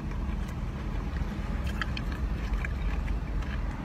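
Steady low hum inside a car's cabin, with a few faint soft clicks of chewing and handling food.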